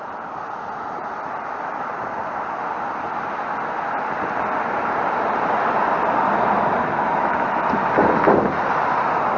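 Cars driving past on a road, a steady rush of tyre and engine noise that swells as a car goes by, with two sharp thumps a little after eight seconds in.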